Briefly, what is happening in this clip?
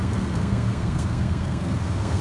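Steady road-traffic noise: a continuous low rumble of passing vehicles.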